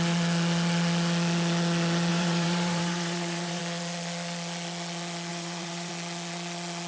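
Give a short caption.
Propane pulse jet burner.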